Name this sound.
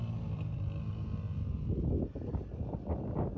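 ATV engine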